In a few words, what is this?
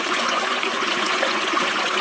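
stream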